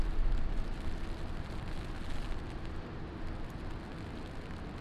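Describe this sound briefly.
Heavy rain falling on a city street with traffic going by.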